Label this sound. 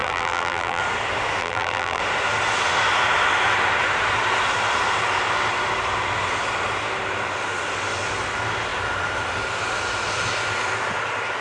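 jet engine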